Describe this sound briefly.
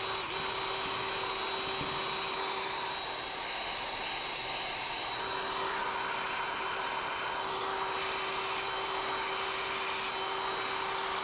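Cordless drill running steadily, spinning a soft abrasive cleaning wheel against the head-gasket surface of a Briggs & Stratton single-cylinder engine block to clean off burnt-on deposits. It is a continuous motor whine with a scrubbing hiss, and it does not let up.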